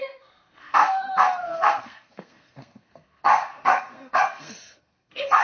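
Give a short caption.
Small dog barking in four quick bursts of several barks each, some sliding down in pitch. These are excited demand barks for a present of dog biscuits.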